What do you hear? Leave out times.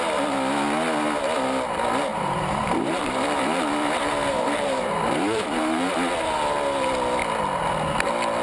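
Honda 250 four-stroke motocross bike's single-cylinder engine ridden hard, its pitch rising and falling again and again through throttle and gear changes, heard close up from a camera mounted on the bike.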